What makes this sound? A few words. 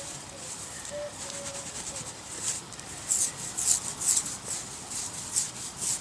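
fur rubbing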